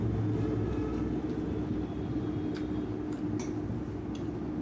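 Eating rice by hand from a steel plate: fingers mixing rice against the plate, with a few light clinks in the second half, over a steady low hum.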